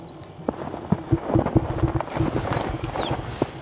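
A small ice-fishing reel being wound by hand, giving a run of quick irregular clicks with short high squeaks, as a fish is reeled up through the ice hole.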